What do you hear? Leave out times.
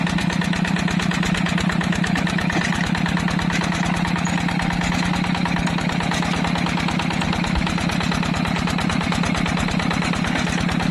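Yanmar two-wheel hand tractor's single-cylinder diesel engine running steadily while it pulls through paddy mud, with a fast, even firing beat.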